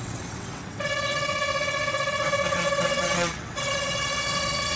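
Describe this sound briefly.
Three loud horn blasts from a lorry on the hairpin bend.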